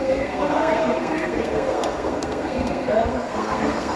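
Overlapping voices of players and spectators in a busy badminton hall, with a few sharp, light clicks of rackets striking shuttlecocks, some in quick succession.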